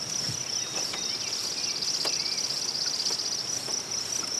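Steady high-pitched trilling of insects in an outdoor chorus, with a few faint chirps underneath.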